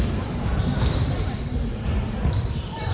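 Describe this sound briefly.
Basketball game sounds: a ball bouncing on the wooden court, players' shoes squeaking and players' voices calling out, all echoing in a large hall.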